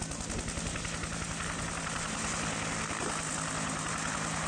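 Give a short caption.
Bell UH-1 Iroquois (Huey) helicopter running, its turboshaft engine and two-bladed rotor beating in a rapid, even, continuous rhythm.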